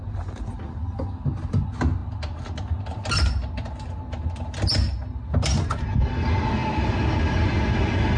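Clatter and three loud knocks of a window's mesh insect screen being slid open, then, about two-thirds through, the steady rising rumble of a passenger train running past on the line.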